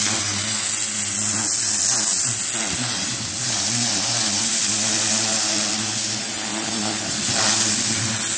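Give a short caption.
Parkside PHD 170 D2 electric pressure washer running, its jet hissing onto stone paving. The motor and pump hum steadily beneath the spray.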